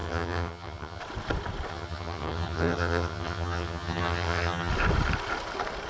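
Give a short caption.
Giant TCX gravel bike on 38 mm WTB Riddler tyres ridden over a rough dirt trail: steady tyre rumble with frequent rattles and knocks as it goes over bumps, and wind on the microphone.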